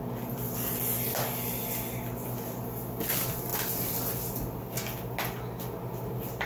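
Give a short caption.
Hands working all-purpose potting soil into a clear plastic pot.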